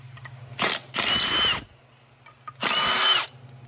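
Cordless power driver spinning in two short bursts, its motor whine rising quickly and holding steady, backing out the bolts of the water pump cover. A sharp click comes just before the first burst.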